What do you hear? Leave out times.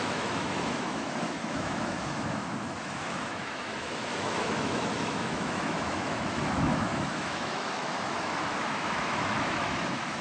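Ocean surf: waves washing in and breaking.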